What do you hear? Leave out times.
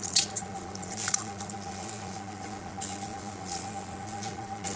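Two eggs cracked on a stainless steel bowl and dropped in: a few short sharp taps.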